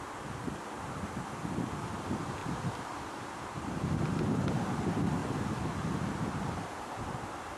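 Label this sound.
wind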